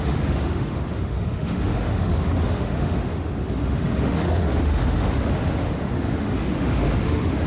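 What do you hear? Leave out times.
Freight train of autorack cars rolling past close by, a steady rumble of wheels on the rails.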